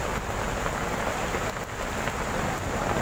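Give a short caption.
Heavy rain pouring onto a paved road and puddles: a steady, even hiss.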